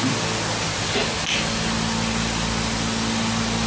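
Room tone with a steady low electrical hum, and a single small click about one and a half seconds in.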